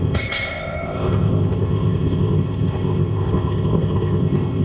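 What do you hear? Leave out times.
Mahindra 585 DI four-cylinder diesel tractor engine working under load as it pulls a fully loaded sand trolley away.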